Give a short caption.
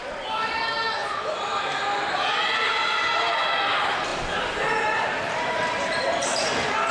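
A basketball gymnasium: a basketball bouncing on the hardwood court over crowd voices and calls from the stands.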